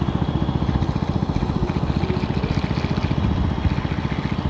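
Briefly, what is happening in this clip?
Tractor engine running steadily, an even low drone that does not change.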